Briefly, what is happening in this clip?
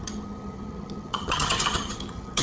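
Typing on a computer keyboard.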